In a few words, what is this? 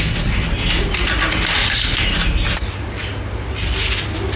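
paper rustling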